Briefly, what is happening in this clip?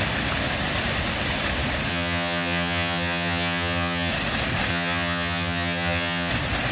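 Waterfall in high flow plunging into its pool: a steady, loud rush of falling water with a deep rumble underneath.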